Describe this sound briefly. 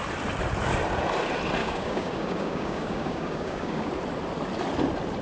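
Steady noise of sea surf washing along a rocky shore, mixed with wind buffeting the microphone.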